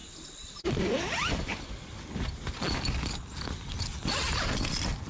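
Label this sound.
rustling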